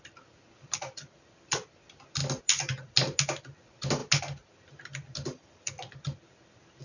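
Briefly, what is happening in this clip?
Computer keyboard being typed on: quiet, irregular keystrokes in short bursts with pauses between, some keys struck harder than others.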